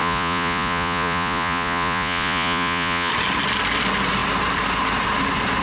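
Diesel engine of a small tracked rice hauler running steadily.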